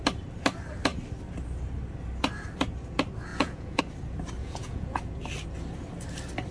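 Heavy cleaver chopping a tuna loin into chunks on a wooden chopping block: sharp knocks about two or three a second. There is a pause of about a second after the first three, and the knocks are lighter in the last three seconds.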